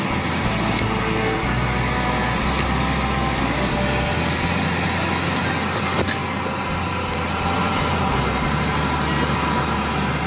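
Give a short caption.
Outdoor street noise of passing road traffic: a steady mix of vehicle engines and tyre noise with a low rumble.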